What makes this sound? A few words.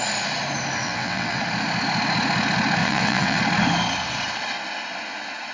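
diesel truck engine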